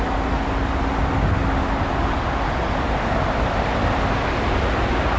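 Coaster commuter train of bilevel cars running away down the track, heard as a steady rumble and hiss. A faint steady hum fades out about two seconds in.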